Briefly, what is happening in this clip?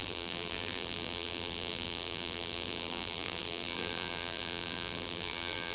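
Spindle moulder and dust extractor running steadily and loudly.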